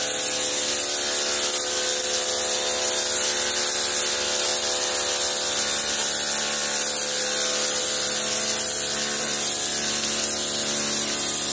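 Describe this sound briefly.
Ryobi electric pressure washer running steadily: the pump motor hums under the hiss of the high-pressure water jet blasting grime off a concrete floor.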